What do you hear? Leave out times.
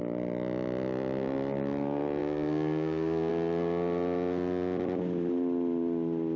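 2017 KTM Duke 125's single-cylinder four-stroke engine through an aftermarket Akrapovic exhaust with a decat link, ridden hard: the revs fall and rise with throttle and gear changes.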